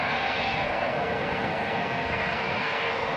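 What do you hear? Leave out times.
Airbus A318's twin CFM56 turbofan engines running at taxi power as the jet taxis past.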